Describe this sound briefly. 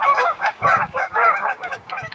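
A large flock of waterfowl calling continuously.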